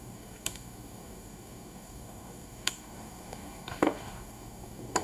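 A metal spoon clinking lightly against a small glass dish and a bowl as sour cream is spooned out: four short clinks spread a second or more apart, one of them ringing briefly, over a faint steady hum.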